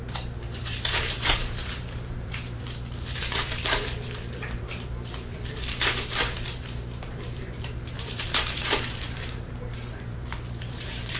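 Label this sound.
card pack wrapper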